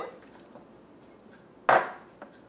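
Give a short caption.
Kitchen utensils and dishes clacking.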